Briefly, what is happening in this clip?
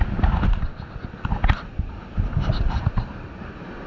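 Waves breaking and washing over shore rocks, with wind buffeting the microphone.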